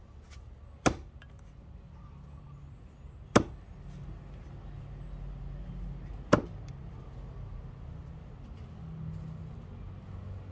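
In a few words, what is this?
axe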